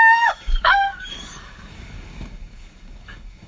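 A woman's high-pitched squeal of laughter: one long held note of about a second, then a short second squeak, followed by only faint background noise.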